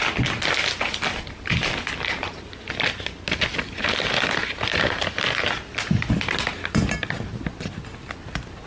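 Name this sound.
plastic bag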